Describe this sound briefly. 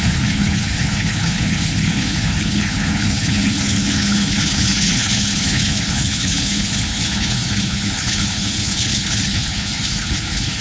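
Claas Jaguar 870 forage harvester running under full load, its engine and cutterhead making a steady loud drone while it chops corn and blows the crop into a forage wagon.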